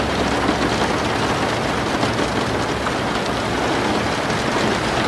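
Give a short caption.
Steady rain falling, an even hiss of raindrops with faint scattered patter.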